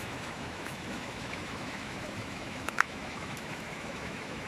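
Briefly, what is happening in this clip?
Steady rushing of a stream.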